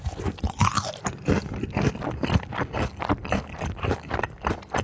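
Close-miked chewing of fried food: a dense, irregular run of crunches from the mouth.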